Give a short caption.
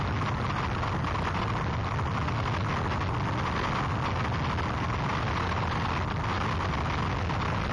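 Loud, steady wind noise on the camera microphone of a mountain bike descending a gravel trail, mixed with the rattle and crunch of tyres on loose stones.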